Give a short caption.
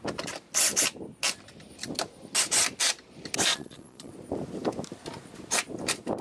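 Knocks, thumps and scraping on plywood as a person climbs into a plywood-lined van's cargo floor, kneels and crawls about, handling the wooden panels. Many sharp knocks come through it, between rubbing and shuffling.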